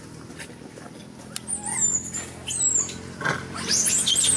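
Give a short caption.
Baby monkey giving a string of high, squeaky calls.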